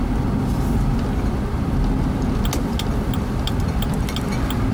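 Car cabin noise while driving: a steady low rumble of engine and tyres. There is one sharp click about two and a half seconds in, then light ticking near the end.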